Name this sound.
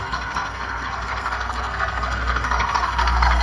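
model train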